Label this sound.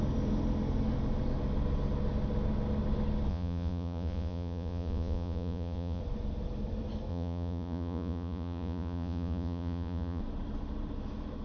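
bus engine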